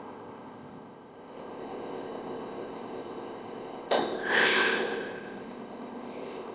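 A sudden hissing rush about three and a half seconds in, fading over about a second and a half, over a steady low room hum.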